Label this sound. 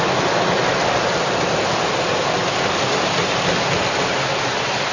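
crow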